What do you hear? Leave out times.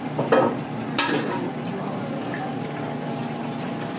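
Kitchen clatter.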